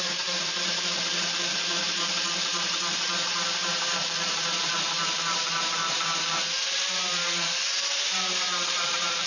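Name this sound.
angle grinder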